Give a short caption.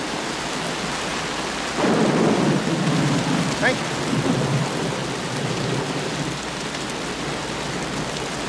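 Steady rain falling.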